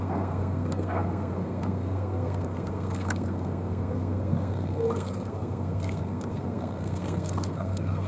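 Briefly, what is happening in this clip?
A steady low hum with scattered light ticks and clicks over it.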